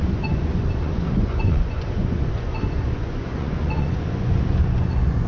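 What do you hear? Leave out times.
Traffic running on a wide road.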